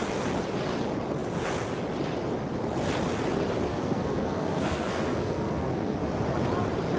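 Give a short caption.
Wind buffeting the microphone over rushing water.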